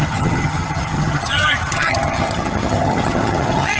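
Wind rumbling on the microphone, with two brief raised shouts from people at a soccer game about halfway through.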